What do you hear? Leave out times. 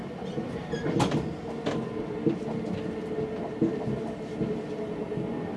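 RER A MI84 electric train heard from inside the carriage.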